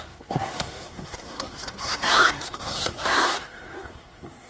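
Paper towel rubbing over the glass of a wood heater door, drying it after it has been cleaned with spray cleaner: a series of swishing wipes, loudest between about two and three and a half seconds in, then fading out.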